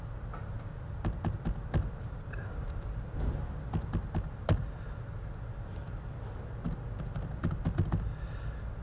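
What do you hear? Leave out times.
Typing on a computer keyboard: irregular keystrokes in short runs, with pauses between them, over a steady low hum.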